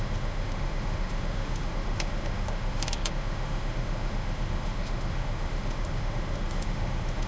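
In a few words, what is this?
soda bottle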